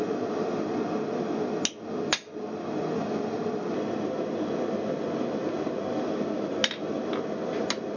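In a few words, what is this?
hammer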